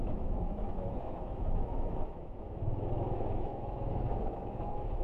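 Honda Wave 110 underbone motorcycle on the move: steady engine and road noise, with a single sharp click near the end.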